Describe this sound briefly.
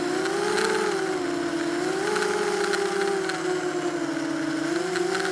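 Small FPV racing quadcopter's electric motors and propellers whining.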